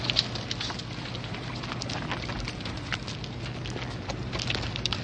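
Footsteps of several people walking on sand, heard as irregular small crunches and clicks over a steady hiss and low hum.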